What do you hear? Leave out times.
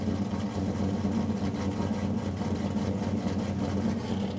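Pickup truck's engine cold-starting.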